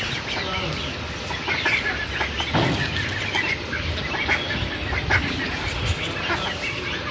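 A flock of domestic ducks, white Pekins and young brown ducklings, calling with many short scattered peeps and chirps. There is a dull knock about two and a half seconds in.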